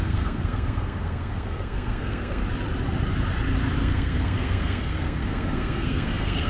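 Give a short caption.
City street traffic: vehicle engines running with a steady low rumble.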